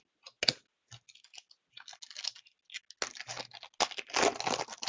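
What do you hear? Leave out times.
Hockey trading cards and a pack wrapper being handled: a few separate sharp clicks.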